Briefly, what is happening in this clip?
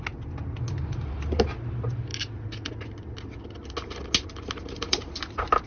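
Irregular light clicks, taps and scrapes of plastic and metal parts being handled and fitted together: 3D-printed TPU wheel guards and frame rails pushed onto the robot's metal body plates and set down on a wooden bench.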